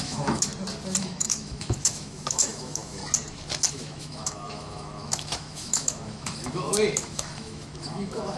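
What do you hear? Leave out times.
Poker chips clicking as players finger and shuffle their chip stacks.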